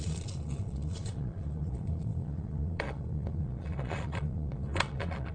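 A few light clicks and taps of small metal embellishments being handled and set down on a wooden art panel, over a steady low hum.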